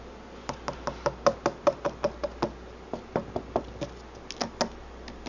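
Fingers tapping on the hard, oven-baked potter's-clay shell around a clay-roasted chicken: a quick run of sharp knocks, about four or five a second, starting just under a second in and lasting some four seconds. The sound shows the clay has baked firm.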